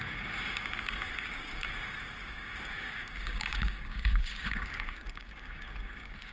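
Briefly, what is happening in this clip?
Snowboard sliding and turning through deep powder snow.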